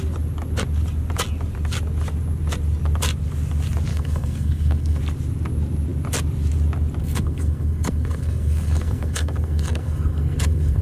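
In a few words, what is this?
digging tool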